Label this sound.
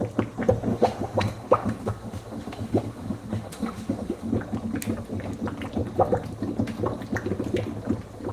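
sizzling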